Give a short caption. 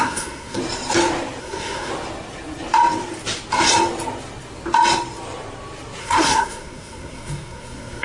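Steel spoon scraping, tapping and clinking against a metal pan while stirring and scooping out dry-roasted semolina, in an irregular run of scrapes and knocks.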